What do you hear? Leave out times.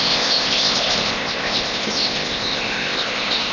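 Small birds chirping, short high calls repeated at irregular intervals over steady background noise.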